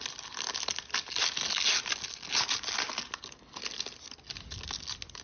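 Foil wrapper of a hockey trading-card pack crinkling and tearing as fingers pick at a seal that won't open, a dense run of sharp crackles that grows quieter in the second half.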